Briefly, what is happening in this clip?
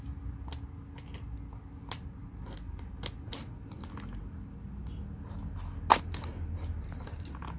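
Cutting open the seal tape on a cardboard laptop carton with a utility knife: scattered small clicks and scrapes.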